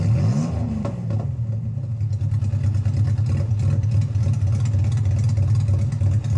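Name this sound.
car exhaust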